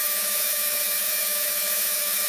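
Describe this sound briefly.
An electric compound miter saw's motor runs with a steady high whine, dipping slightly now and then as the blade bites into wooden stretcher bars.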